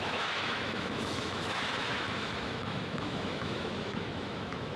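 Basketball being dribbled on a street, its bounces as sharp knocks about every half second to a second, over a steady city background hum. Two short rushes of noise stand out in the first two and a half seconds.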